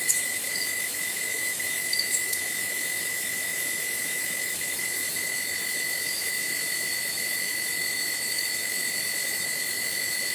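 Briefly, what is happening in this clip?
Steady chorus of insects, a continuous high trill with a fainter, higher trill coming and going over it and a few short chirps.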